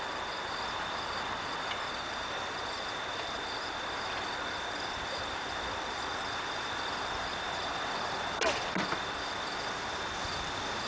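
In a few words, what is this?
recurve bow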